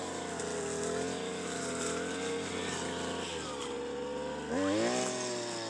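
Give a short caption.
Petrol brush cutter running as it cuts grass.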